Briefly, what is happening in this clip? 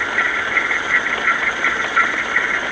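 Snow-grooming machine's engine running steadily while it tows a drag along the trail, with a fast, even flutter to the sound.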